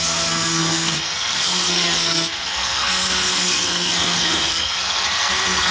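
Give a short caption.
Angle grinder grinding down weld seams on a car's steel floor pan: a continuous loud grinding whir of the disc on metal.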